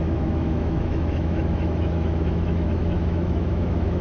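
Sherp amphibious ATV's diesel engine running steadily, heard from inside the cab while the vehicle drives through tall marsh grass.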